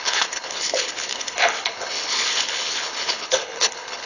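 Caulking gun clicking and rattling as it is worked to lay a thin bead of construction adhesive, with light handling noise. The sharpest click comes about three and a half seconds in, with a brief ring.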